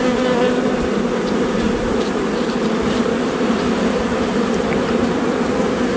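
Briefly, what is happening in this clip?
Honeybees buzzing in a steady, dense hum.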